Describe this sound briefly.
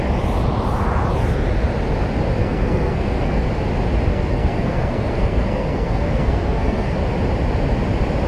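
Steady rushing of turbulent tailwater churning below a dam, an even unbroken roar of water.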